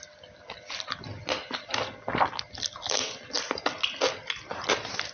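A person chewing and crunching food close to the microphone, with irregular sharp crunches and mouth clicks, the loudest about three seconds in.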